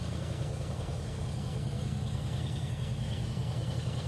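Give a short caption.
1969 Ford Mustang's 351 Cleveland V8 idling steadily through its dual exhaust.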